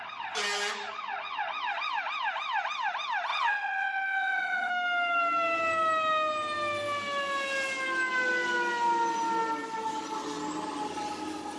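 Fire engine's siren on a call: a fast yelping warble with a brief horn blast about half a second in. About three and a half seconds in it switches to a long wail that falls steadily in pitch as the engine passes, with the truck's engine underneath.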